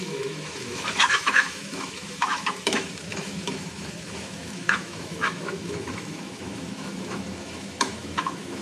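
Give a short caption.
Chopped onion, tomato and garlic paste sizzling in oil in a frying pan, with a metal spatula scraping and clicking against the pan as it is stirred.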